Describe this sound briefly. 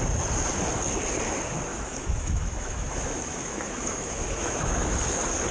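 Sea waves washing and breaking against jetty rocks, with wind buffeting the microphone as a low rumble. A steady high-pitched hiss sits over it.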